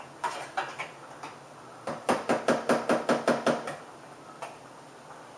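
A metal fork striking a small saucepan in a quick run of about ten clinks, about six a second, after a few lighter taps.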